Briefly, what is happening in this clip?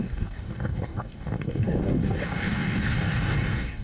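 Scuba diver breathing through a regulator underwater, heard muffled through the camera's housing.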